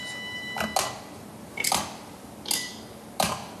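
Wooden shogi pieces clacking: pieces are set down sharply on the wooden board and the piece stand, giving four separate clicks less than a second apart.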